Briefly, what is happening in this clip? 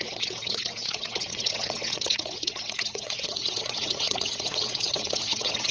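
Steady stream of water from a garden hose splashing into a plastic kiddie pool.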